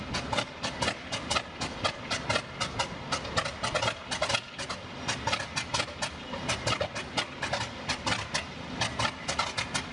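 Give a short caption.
English Electric 16CSVT V16 diesel of a BR Class 50 locomotive idling steadily just after a cold start, a rapid, even throbbing beat.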